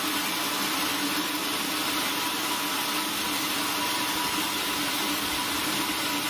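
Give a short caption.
Large vertical band resaw running steadily, its blade ripping boards from a thick hardwood plank fed past it. It makes a constant, even noise with a steady hum underneath.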